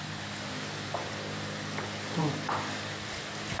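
Wooden spoon spreading and pressing a moist shredded vegetable mixture in a glass baking dish: soft wet scraping with a few light clicks of the spoon, over a steady low hum.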